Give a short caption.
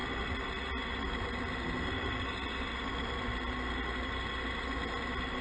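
Radio-controlled scale model trucks running: a steady engine-like drone with several held tones that stays even throughout.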